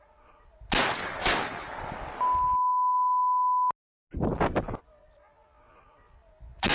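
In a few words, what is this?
shotgun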